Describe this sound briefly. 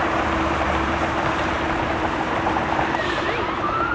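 Steady jet engine noise from a Boeing 787 Dreamliner moving along the runway.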